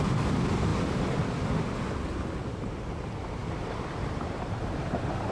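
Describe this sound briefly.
Surf and wind on a beach.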